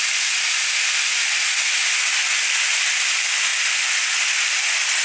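Freshly added chopped tomatoes sizzling in hot mustard oil in a metal wok, a loud, steady hiss of water from the tomatoes hitting the oil.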